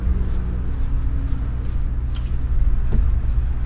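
A steady low rumble with a few faint clicks from cards being handled, then near the end the sharp crinkling of a foil Pokémon booster pack wrapper being torn open.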